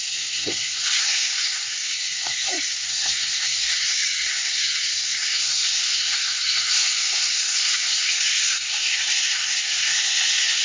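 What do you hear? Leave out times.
Sliced onions frying in a metal pot on a wood fire, stirred with a metal spoon. Spoon clinks and knocks on the pot come first.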